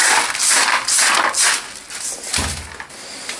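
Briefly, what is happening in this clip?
Straw broom sweeping debris across the floor into a plastic dustpan: repeated short brushing, scraping strokes that come in spells, with a few dull knocks along the way.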